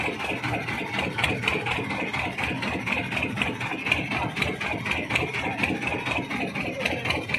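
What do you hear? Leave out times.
An engine running steadily at an even speed, a continuous rapid chugging with no change in pace.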